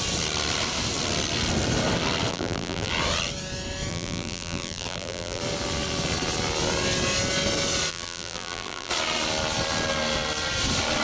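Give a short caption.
Radio-controlled model helicopter flying aerobatics: a continuous rotor and motor whine that keeps sweeping up and down in pitch as it manoeuvres.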